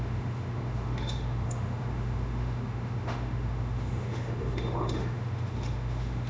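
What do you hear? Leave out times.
Light metallic clicks and clinks of a steel lug nut being tried on the rear hub's wheel studs by hand, testing which stud has damaged threads.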